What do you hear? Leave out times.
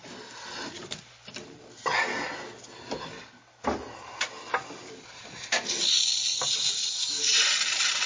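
Metal hand tool clicking and knocking against the brass fittings of a hydronic zone valve.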